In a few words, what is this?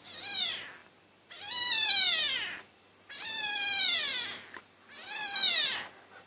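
kitten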